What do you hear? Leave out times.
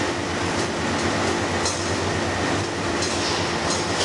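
Steady running of food-processing machinery on a fish cake production line: a continuous mechanical hum and rattle. A few short scrapes of a spatula against the stainless-steel hopper sit on top, as fish paste is pushed down into the machine.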